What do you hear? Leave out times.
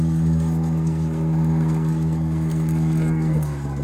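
Domestic pigeons cooing, a run of repeated wavering low coos from the feeding flock.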